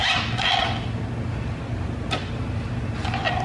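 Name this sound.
cutting board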